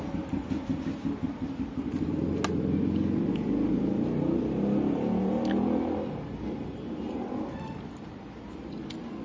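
A low, engine-like rumble that fades after about six seconds. Over it come a few sharp clicks from chewing and lip smacks.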